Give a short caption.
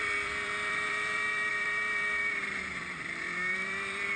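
Riding lawn mower engine with a tall straight exhaust stack running steadily at high speed.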